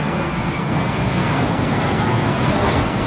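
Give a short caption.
Large four-engine military transport aircraft, led by a C-17 Globemaster, passing overhead in a flypast.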